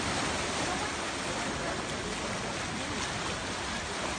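Ocean waves and surf washing steadily, a continuous rush of water noise with no single loud splash.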